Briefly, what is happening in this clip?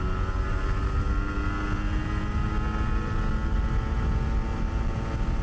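Kawasaki Ninja RR 150 two-stroke single with an Eighty Racing aftermarket exhaust, running under load over a heavy low rumble.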